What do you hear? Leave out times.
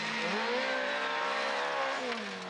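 BMW E30 M3 rally car's S14 four-cylinder engine revving hard, its pitch climbing and falling again and again as the driver accelerates, lifts and changes gear through corners, heard from the roadside as the car passes.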